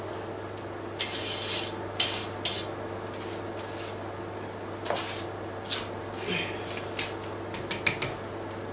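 Window glass being scrubbed by hand with a wet cleaning pad and soapy water: a run of short, irregular rubbing strokes starting about a second in, over a faint steady low hum.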